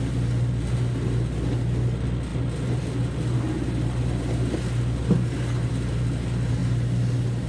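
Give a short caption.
Shoe finishing machine running, a shoe held against its spinning brush wheel to polish in wax: a steady motor hum with the hiss of the brush on the leather.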